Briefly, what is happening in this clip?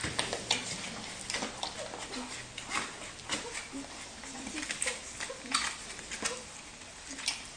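Newborn puppies nursing from their mother.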